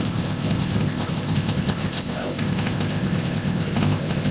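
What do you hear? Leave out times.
DIY CTC i3 Pro B Prusa-clone 3D printer printing, its stepper motors buzzing and whining in shifting pitches as the print head traces curved outlines, over a steady low hum.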